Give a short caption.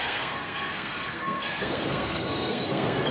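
Wood-room log-handling machinery: a large circular log saw and steel log conveyors running, with a steady high whine and irregular, recurring metallic screeching surges as logs move through.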